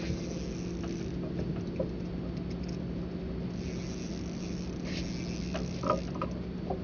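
Spinning reel being cranked to bring in a hooked catch: light irregular clicking and scratching, with a few sharper clicks a little past the middle, over a steady low hum.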